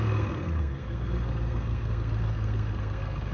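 Ford Econoline van's engine idling, heard close to the open engine bay: a steady low hum that shifts slightly lower about a second in.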